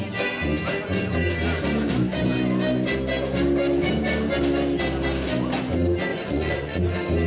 neoscenes: folk band at the Artisan